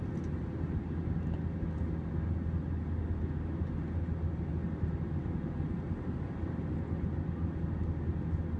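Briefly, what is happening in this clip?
Airbus A321's jet engines and rushing airflow heard from a window seat over the wing: a steady, loud low drone as the plane climbs after takeoff.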